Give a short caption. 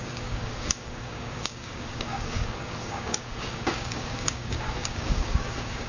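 A series of sharp, irregular plastic clicks from a blood-glucose lancing pen being handled and adjusted in the hands, over low handling noise.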